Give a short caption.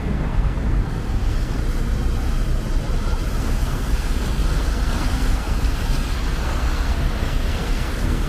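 Diesel engines of intercity coaches running and manoeuvring across a bus terminal yard, a steady low rumble with a faint engine hum rising at times.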